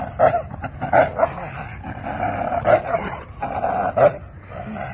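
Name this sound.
dog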